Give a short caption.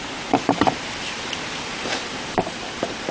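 Clicks, scrapes and knocks of a prop pitch motor's metal housing and gear parts being handled during disassembly.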